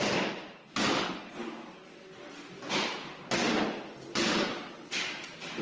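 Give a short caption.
Footsteps on a bare wooden floor in an empty, echoing room: about eight hard heel strikes at a walking pace.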